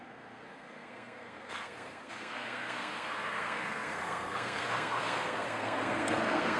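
Golf cart driving through a deep puddle on a wet paved path: tyres hissing and throwing up spray. The sound builds from about one and a half seconds in and is loudest near the end as the cart passes close by.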